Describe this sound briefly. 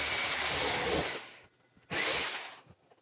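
Corded Skil jigsaw cutting a vent hole through vinyl plank flooring, running in three bursts.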